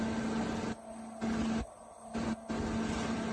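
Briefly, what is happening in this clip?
TCM HPA40C horizontal automatic baler running with its feed conveyor: a steady machine drone with a constant low hum. The noise drops sharply for a moment several times.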